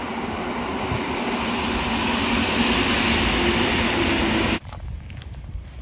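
Rushing noise of a passing vehicle, swelling louder and then cutting off abruptly about four and a half seconds in.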